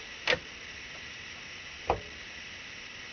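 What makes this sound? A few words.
pouring wax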